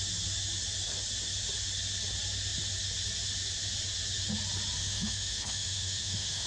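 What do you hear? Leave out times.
Steady high-pitched drone of a tropical forest insect chorus, even and unbroken throughout.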